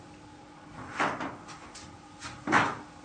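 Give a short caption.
Soft, irregular thuds and scuffs of trainers on a carpeted floor as a person moves and turns, about a dozen in all, over a faint steady hum.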